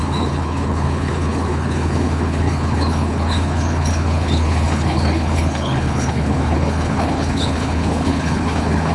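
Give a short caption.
LiuGong crawler bulldozer's diesel engine running steadily under load as the blade pushes rock and soil.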